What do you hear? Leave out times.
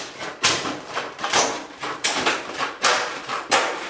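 Straight-cut tin snips cutting along 6-inch galvanized steel round duct.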